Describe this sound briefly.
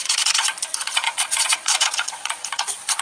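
Irregular clicking and clinking of hand tools and metal parts as a pool heater is reassembled.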